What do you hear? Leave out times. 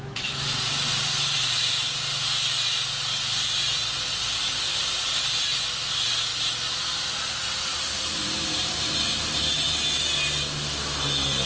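Handheld electric power tool running on the motorcycle's metal frame: a high motor whine over a grating hiss, dipping briefly in pitch a few times under load.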